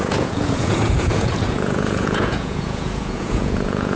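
A domestic cat purring faintly and steadily while being stroked, with a couple of soft bumps about a second in.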